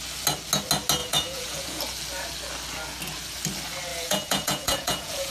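A spoon stirring a simmering pot of red beans and rice, with two quick runs of about five sharp clinks of the spoon against the pot, about half a second in and again near the end, over a steady bubbling hiss.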